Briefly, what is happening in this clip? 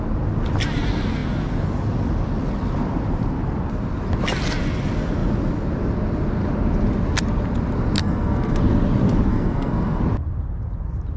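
Steady low rumble of wind on the microphone.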